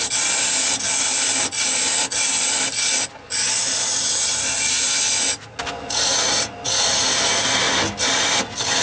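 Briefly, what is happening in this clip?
A steel turning tool scraping and cutting a large blank spinning on a wood lathe, a steady hissing scrape broken by many short gaps.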